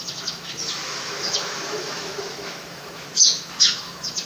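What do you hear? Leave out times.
House sparrows chirping: short, high chirps repeated irregularly throughout, often several in quick succession.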